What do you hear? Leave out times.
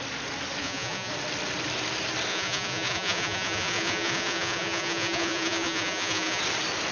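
Volvo FE Hybrid refuse truck driving slowly past: tyre noise with a faint hum that rises a little in pitch, growing louder as the truck nears and passes.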